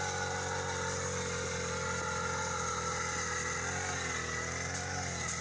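Small engine of a power ice auger running steadily while it drills a hole through the lake ice, its pitch wavering slightly as the load changes.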